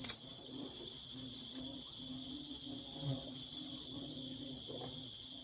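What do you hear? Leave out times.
A steady, high-pitched drone of insects from the surrounding forest.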